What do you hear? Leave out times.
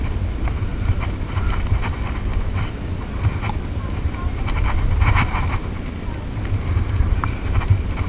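Low, unsteady wind rumble on a head-mounted camera's microphone, with light scuffs and rustles as a climber's hands and body move over the rock.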